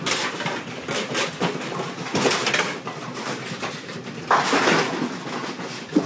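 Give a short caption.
AMF 8230 bowling pinspotter running through its cycle: a continuous clatter of metal linkages and pins knocking.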